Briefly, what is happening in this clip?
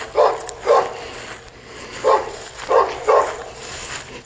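A dog barking repeatedly in groups of two or three sharp barks, about seven in all.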